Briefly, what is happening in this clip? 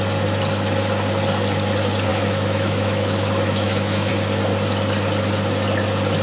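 Reef aquarium's water circulation: a steady trickle and pour of running water over a constant low hum from its pumps.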